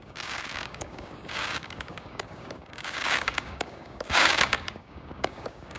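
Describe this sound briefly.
Winda Fireworks 'Avalanche' 16-shot consumer firework cake firing.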